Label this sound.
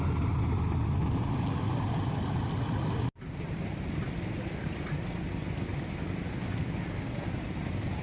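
boat engine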